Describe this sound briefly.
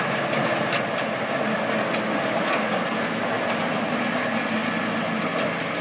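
Valtra T193H tractor's six-cylinder diesel running under load as it pulls a McHale V660 round baler picking up cut grass, together with the baler's working noise.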